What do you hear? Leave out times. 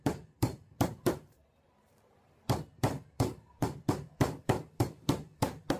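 Metal meat mallet pounding pork chops through plastic wrap on a chopping board, flattening them for tonkatsu.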